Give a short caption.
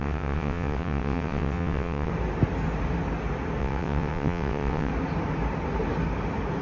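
Steady rush of an Airbus A320's cabin noise in flight, the engines and airflow heard from inside the cabin at a window seat.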